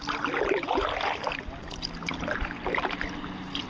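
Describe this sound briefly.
Canoe paddle strokes.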